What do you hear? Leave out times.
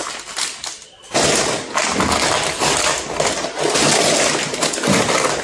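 Plastic food packets crinkling and rustling as they are handled and arranged on a cupboard shelf, with light knocks of cardboard boxes being set down.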